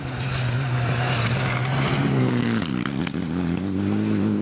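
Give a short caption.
Mitsubishi Lancer Evo X rally car's turbocharged four-cylinder engine running hard at high revs on a loose gravel stage.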